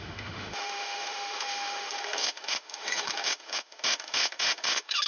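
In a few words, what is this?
impact wrench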